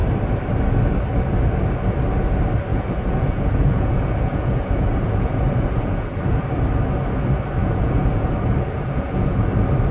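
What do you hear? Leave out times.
Steady drone of a car moving at speed on a highway: engine and tyre noise, with a faint steady hum.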